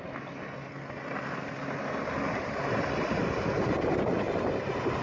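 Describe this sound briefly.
Mercury 150 hp six-cylinder two-stroke outboard on a rigid inflatable boat running at speed as the boat passes, growing louder as it comes closer.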